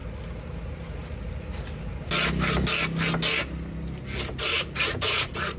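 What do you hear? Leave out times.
A block of ice shoved back and forth over the blade of a wooden hand ice shaver.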